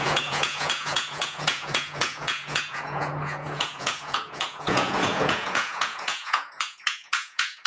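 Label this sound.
power hammer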